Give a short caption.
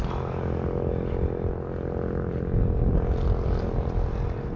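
A steady, engine-like drone holding one pitch, over a low rumble.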